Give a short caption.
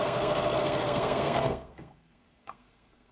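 Janome Memory Craft computerized sewing machine sewing a straight stitch through fabric, with a steady, rhythmic run of stitches.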